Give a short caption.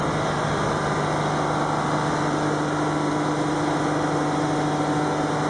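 Diesel engine of a 250 kVA Detroit generator set running at a steady speed, an even, unchanging drone.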